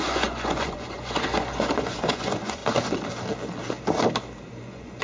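Sheets of posterboard rustling and sliding against each other as hands shift them and smooth them flat, with irregular soft scrapes and a few sharper taps, the strongest near the end.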